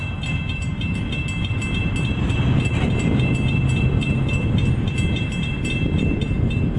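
Railroad crossing warning bells clanging in a steady rapid rhythm as the crossing gates lower, over a low rumble; the bells fall silent at the end, once the gates are down.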